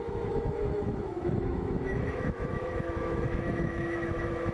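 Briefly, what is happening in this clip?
The Singing Ringing Tree's steel pipes humming in the wind: several steady, overlapping tones held like a drone chord.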